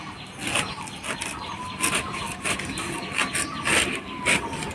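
Whole young jackfruit being cut on a boti blade, the rind and core giving way in a series of about eight short, irregular cutting strokes.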